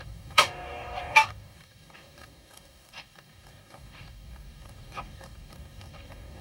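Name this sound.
mesh strainer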